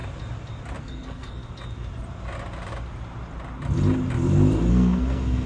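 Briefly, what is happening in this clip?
Honda Civic EK9 Type R's B16B four-cylinder engine and exhaust as the car rolls at low speed.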